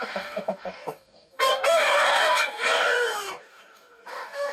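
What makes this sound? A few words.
rooster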